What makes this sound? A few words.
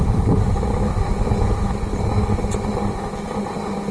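wind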